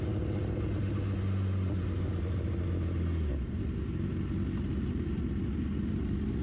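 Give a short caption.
Sport motorcycle engine heard from the rider's own bike, running steadily.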